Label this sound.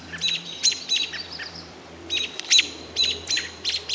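American robin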